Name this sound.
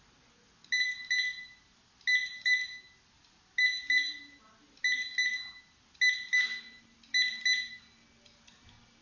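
barcode scanner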